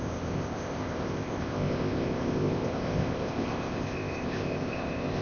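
Hong Kong double-decker tram running along its street tracks, heard from the upper deck: a steady rumble of wheels and motor with wind hiss, growing slightly louder, and a faint thin high whine from the rails from about one and a half seconds in.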